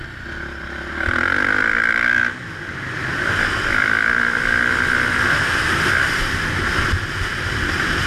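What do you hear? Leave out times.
Dirt bike engine running hard around a motocross track, its pitch rising and falling over and over as the throttle opens and closes.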